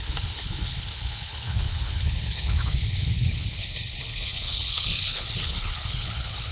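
Smash-burger patties and onions sizzling on a Blackstone propane griddle: a steady frying hiss, with a low rumble underneath.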